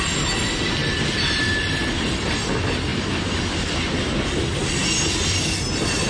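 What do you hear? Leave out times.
Loaded coal hopper cars rolling past on the rails with a steady, heavy rumble of wheels and trucks.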